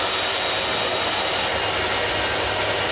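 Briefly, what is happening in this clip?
Handheld hair dryer running steadily, blowing air onto hair, an even rush of air with a few faint steady tones in it.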